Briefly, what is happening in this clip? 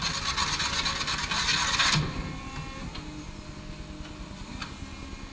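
Clark forklift running with a steady hum.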